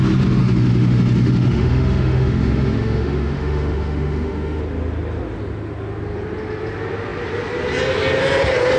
Brands Hatch GP Circuit, West Kingsdown, Longfield, UK - WSB 1998 ... Superbikes ... Qual ...
WSB 1998 ... Superbikes ... Qual (contd) ... one point stereo mic to minidisk ...